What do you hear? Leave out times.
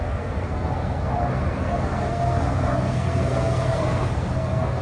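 An airplane flying over.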